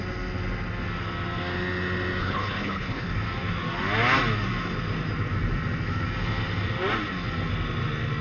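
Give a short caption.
2002 Polaris 440 Pro X snowmobile's two-stroke twin engine running at low speed and revved hard in short bursts, each rising and falling in pitch.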